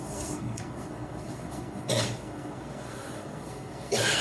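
Marker being written on a whiteboard, with two short knocks against the board about two seconds apart.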